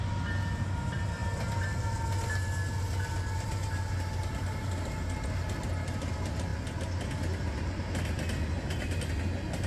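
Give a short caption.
Freight train cars rolling past: a steady low rumble of steel wheels on rail with rapid clicking over rail joints, continuing without a break.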